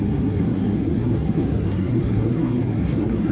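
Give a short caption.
Steady roar of jet engines and rushing air inside an airliner's cabin as it descends on approach to land.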